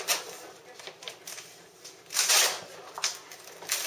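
Sheet of faux stainless-steel vinyl film crackling and rustling as it is handled, pulled and repositioned against a refrigerator door: a few short crinkly bursts, the longest and loudest about two and a half seconds in.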